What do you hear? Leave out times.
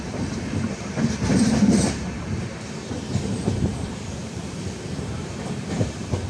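Train running on the rails, heard from a carriage window: steady wheel and running noise with clicks from the track.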